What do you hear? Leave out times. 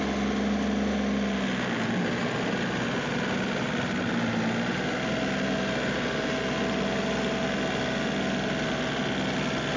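Small Kubota tractor's diesel engine running steadily while pulling a harrow through a flooded rice paddy.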